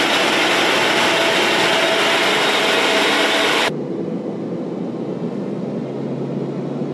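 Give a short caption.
BMW 3-Series car running on a roller test stand.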